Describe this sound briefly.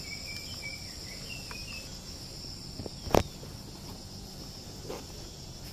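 Insects trilling steadily, a high pulsing buzz throughout.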